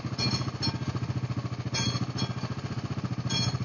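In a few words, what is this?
crossing bell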